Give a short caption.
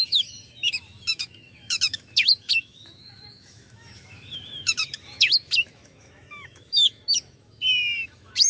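Oriental magpie-robin (kacer) singing in loud, fast phrases of varied whistles, sharp falling slurs and rapid clicking notes, with short pauses between phrases. A faint low hum runs underneath.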